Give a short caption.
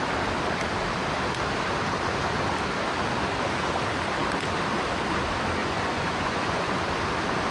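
Steady rush of a fast-flowing mountain stream, unbroken throughout, with a few faint clicks.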